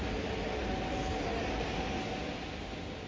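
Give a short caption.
Steady rumbling room noise with a constant mid-pitched hum, and a few faint clicks.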